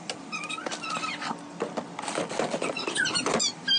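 Snack packets and a plastic storage bin being handled and set into a kitchen cabinet: scattered knocks, clicks and packaging rustle. Short, high squeaky sounds come near the end.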